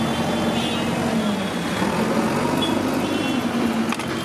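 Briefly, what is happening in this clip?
Roadside traffic noise with a motor vehicle's engine running close by, steady and loud.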